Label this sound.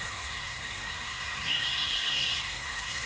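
woodland ambience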